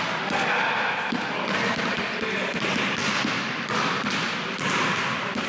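Basketballs bouncing on a hardwood gym floor as players dribble, with thuds coming at uneven intervals of about half a second to a second, over a background of faint voices.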